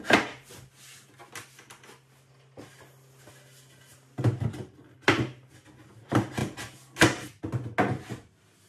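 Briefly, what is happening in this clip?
Irregular wooden knocks and clatter from a pine closet being handled: drawers slid in and out and closet doors opened and closed.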